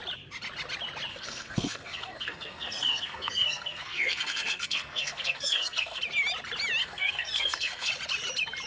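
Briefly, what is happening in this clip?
Lure recording of a grey-cheeked bulbul (cucak jenggot) calling: rapid, harsh chattering trills in phrase after phrase with short gaps, over a steady hiss.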